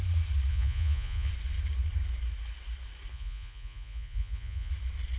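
Wind buffeting the microphone in a heavy, fluctuating rumble, over the rush and hiss of water along the hulls of a sailing Rowcruiser outrigger rowboat moving fast under sail. The rumble eases briefly around the middle.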